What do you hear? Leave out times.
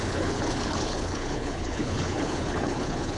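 Steady low rumble of wind and sea on an open fishing boat, with a few faint clicks.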